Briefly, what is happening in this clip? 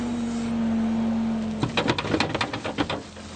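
John Deere 325G compact track loader's diesel engine running steadily under load as it pushes dirt.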